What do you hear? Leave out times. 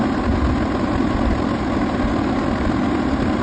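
A steady low hum runs throughout, with a few faint short clicks scattered through it.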